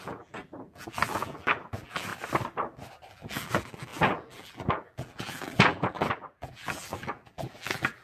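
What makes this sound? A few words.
book pages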